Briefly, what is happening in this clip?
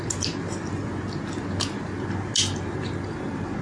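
Someone eating instant noodles with a fork and spoon.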